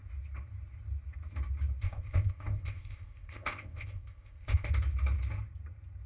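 Low, gusting rumble of a sportfishing boat at sea, its engine mixed with wind buffeting the microphone, broken by several sharp knocks.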